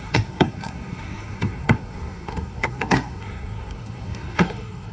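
Plastic latches and lid of a DeWalt ToughSystem rolling tool box being unsnapped and opened: a series of sharp, separate clacks, about five in all, the loudest about three seconds in.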